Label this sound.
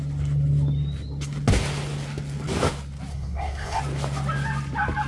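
sack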